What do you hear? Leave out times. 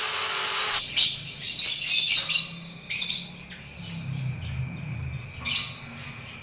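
Caged canaries singing, a dense string of quick high chirps and trills.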